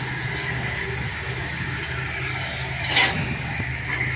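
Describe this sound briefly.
Heavy diesel engines of a Sany excavator and an SD16 bulldozer running steadily while clearing brush.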